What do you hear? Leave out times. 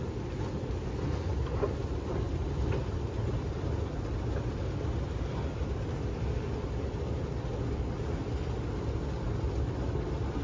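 Street traffic rumbling steadily.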